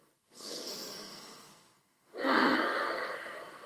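A yoga instructor breathing audibly while holding a pose: a faint inhale about half a second in, then a louder, longer exhale from about two and a half seconds in that fades away.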